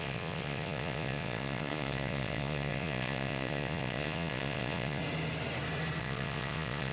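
John Deere 6420 tractor's four-cylinder diesel engine running steadily, heard from inside the cab, with a faint steady high whine over it.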